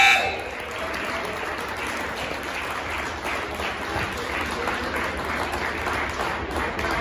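A game buzzer ends under half a second in, followed by a crowd applauding and cheering with chatter mixed in.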